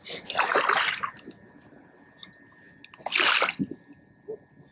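A hooked hybrid striped bass (wiper) thrashing at the surface beside a kayak as it is netted: two loud splashes, one about a second in and another about three and a half seconds in.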